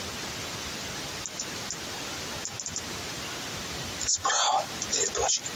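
A man's hushed, whispered voice speaks a short phrase about four seconds in, over a steady hiss. A few faint clicks come before it.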